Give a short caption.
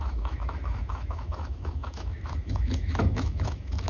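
Baby rabbits chewing cabbage leaves: faint crunching and tearing bites in quick runs, over a low steady hum.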